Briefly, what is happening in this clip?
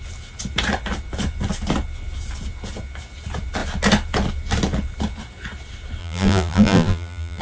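Tarot cards being shuffled by hand: soft, irregular riffling clicks as the cards slide and slap against each other.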